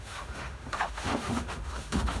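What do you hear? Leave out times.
Hens in a coop clucking softly, with scattered scratching and a few light knocks.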